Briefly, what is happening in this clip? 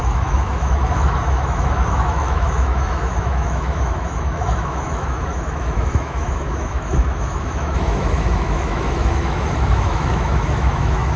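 Mazda CX-3 small SUV backing out of a parking space and pulling away on wet pavement: a steady low rumble with a hiss of noise over it.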